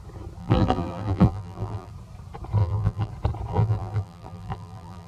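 Branches and leaves rattling and knocking in irregular bursts, about half a second in and again from two and a half to four and a half seconds in, as long-tailed macaques scuffle in a tree, over a steady low wind rumble on the microphone.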